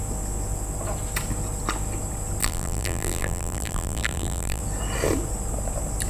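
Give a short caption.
Close eating sounds: misua noodles and soup slurped from a fork and spoon, with soft chewing and a few light clinks of cutlery on a plate.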